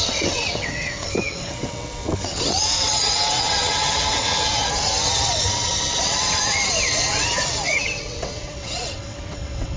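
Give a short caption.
Battery-powered RC scale model Liebherr LR632 track loader whirring and whining from its electric motors, gearing and hydraulics.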